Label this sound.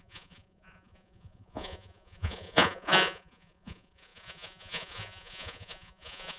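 parchment paper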